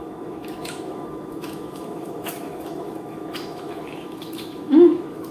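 Close-miked wet chewing and lip smacking of sauced chicken wings being eaten, with scattered short smacks and clicks. A brief 'mm' comes about five seconds in.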